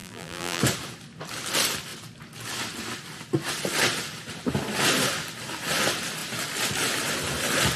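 Clear plastic wrapping rustling and crinkling as it is pulled off a metal beach cart frame, with a few sharp knocks of the frame and packing along the way.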